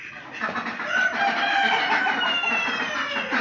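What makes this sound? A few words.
rooster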